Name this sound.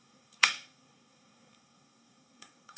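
computer keyboard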